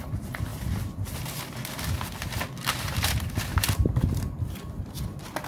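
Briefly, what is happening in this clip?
Paper cash envelopes being handled and shuffled on a desk: an irregular run of short, crisp paper rustles and light taps.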